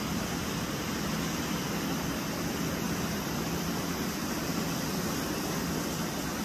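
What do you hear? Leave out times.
Ocean surf breaking and washing in: a steady rushing noise.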